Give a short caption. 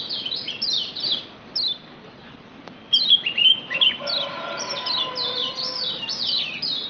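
Kecial kuning, the Lombok yellow white-eye, calling in fast runs of short, high, downward-sweeping chirps: the 'ciak jos' chatter used as a stimulant to make caged kecial sing.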